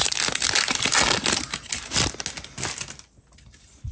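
Basketball card pack's wrapper being torn open and crinkled by hand: a dense run of crackling that stops about three seconds in, followed by a soft low thump near the end.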